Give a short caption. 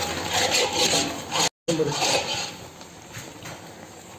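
Metal ladle stirring and scraping thick wheat halwa around a large iron kadai in repeated strokes.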